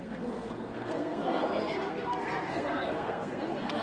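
A crowd of high-school students all talking among themselves at once: a steady many-voiced chatter with no single voice standing out.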